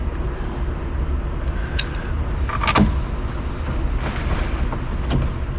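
Hand-tool handling around the steering column and lower dash: a light click about two seconds in and one sharp knock about three seconds in, over a steady low background hum.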